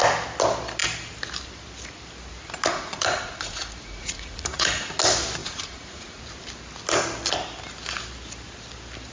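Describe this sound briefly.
Hands squeezing, folding and pressing glitter slime, trapped air escaping in sharp wet pops and crackles.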